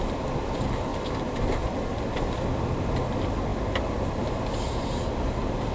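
Ford Ranger Raptor driving on an unpaved dirt road, heard from inside the cab as a steady low rumble of tyres and engine, with a few light ticks.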